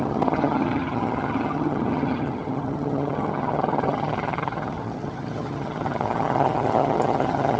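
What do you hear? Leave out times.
Airbus EC120B helicopter flying aerobatic manoeuvres.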